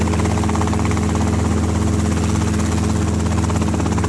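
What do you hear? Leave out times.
News helicopter heard from on board: a steady low drone with a stack of overtones that holds level throughout, under a rushing noise.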